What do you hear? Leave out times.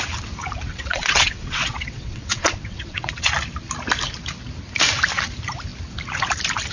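Shallow muddy water sloshing and splashing in short, irregular bursts.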